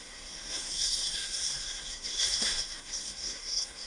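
Electric motor and gearbox of a radio-controlled rock crawler whining as it climbs a boulder, with a brief knock midway and several short bursts of throttle near the end.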